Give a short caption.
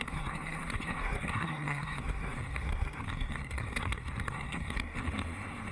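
Car-cross buggy's motorcycle engine at race pace on a dirt track.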